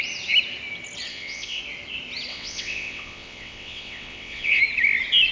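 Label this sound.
bird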